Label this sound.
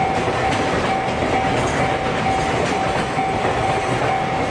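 freight train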